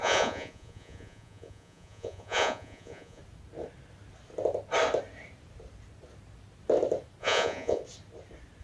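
A woman breathing hard through bodyweight squats: a strong exhale about every two and a half seconds, one per repetition, with quieter breaths between.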